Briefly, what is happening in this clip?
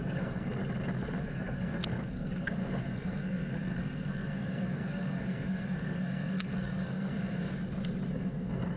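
Dirt track race car engines running continuously at racing speed, a loud steady drone that rises and falls slightly.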